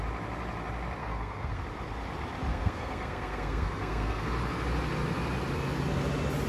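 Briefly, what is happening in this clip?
Diesel engines of two fire engines, one a Scania, running and growing louder as they pull out and drive off on an emergency call.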